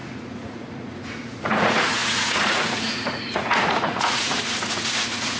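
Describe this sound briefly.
Tissue paper crinkling and rustling as it is stuffed into a paper gift bag.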